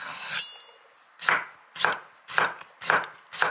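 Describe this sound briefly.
Plastic packaging crinkling as it is torn open.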